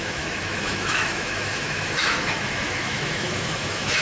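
Beef and onions frying in oil in an aluminium pot, a steady sizzle, with three short sharp knocks or clinks of kitchenware: about a second in, at about two seconds (the loudest) and near the end.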